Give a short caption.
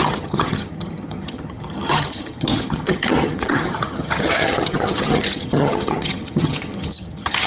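Plastic courier mailer and bubble wrap crinkling and rustling in hands as a parcel is unwrapped.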